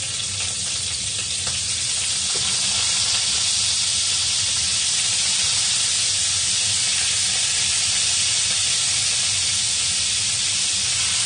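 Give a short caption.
Vegetable-stuffed chicken wings sizzling as they pan-fry in hot oil, a steady dense hiss.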